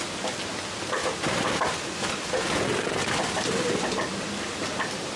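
Great tits at hanging lard: faint scattered short chirps and small taps, with a louder rustling stretch about two and a half seconds in.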